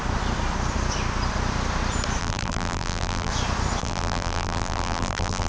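Steady outdoor background hiss and low rumble on a handheld camera's microphone, with a pair of sharp clicks about two seconds in and another near the end.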